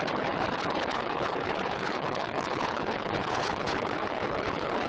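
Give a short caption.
Steady rushing of wind and road noise inside a car travelling at high speed.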